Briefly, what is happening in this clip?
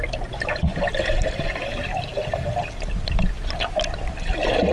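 Muffled underwater sound of swimmers in a pool: rushing water and bubbles with scattered small clicks, heard from a camera held underwater.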